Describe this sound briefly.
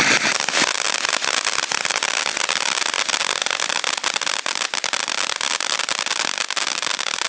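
Firework fountain spraying sparks with a loud, dense crackling hiss.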